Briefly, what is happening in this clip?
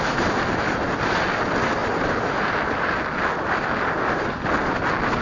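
Steady, loud wind rush over the microphone of a camera on a moving bicycle, with road noise mixed in.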